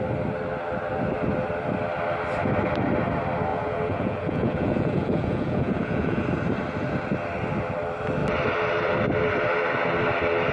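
Distant ATR 72-600 twin turboprop engines and propellers giving a steady drone of several held tones at takeoff power during the takeoff roll. The sound grows louder and brighter about eight seconds in, with low rumbling wind noise on the microphone underneath.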